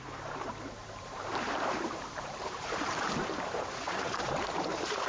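Shallow creek water sloshing and splashing around the legs of someone wading, starting faint and growing louder after about a second and a half. A low thump comes near the end.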